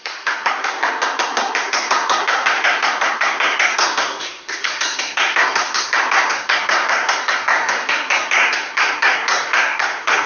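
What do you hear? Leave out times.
Audience applauding.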